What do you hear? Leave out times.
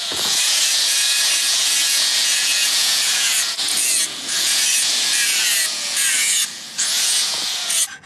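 Angle grinder grinding a forged steel sickle blade, loud and steady.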